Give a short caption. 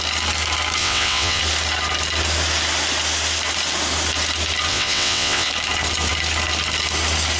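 Railway vacuum track-cleaning machine running steadily, a constant mechanical noise over a strong low hum.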